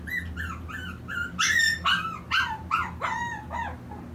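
Shih Tzu puppy whining and yelping in a quick string of short, high cries that fall in pitch. The cries are loudest in the middle and stop about three and a half seconds in. It is a young puppy crying alone through its first night in a new home.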